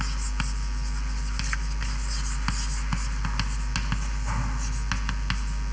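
Handwriting during a lecture pause: a scattered run of light taps and short scratches from the writing tool striking and moving across the writing surface.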